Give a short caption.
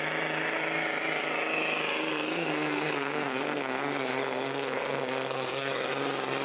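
Diesel engine of a pulling semi truck running flat out under heavy load as it drags the weight sled.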